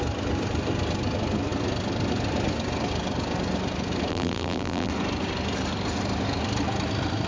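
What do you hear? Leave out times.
Diesel engine of a ČD class 749 'Bardotka' locomotive running under power. It is a steady, heavy engine sound.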